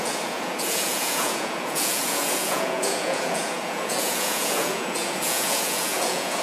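Steady rushing noise of a car-body paint booth, with a high hiss that cuts in and out every second or so, typical of robot spray guns spraying.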